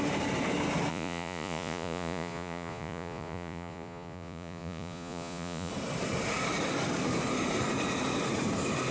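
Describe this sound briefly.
Great Western Railway Intercity Express Trains (Class 800 series) passing at close range.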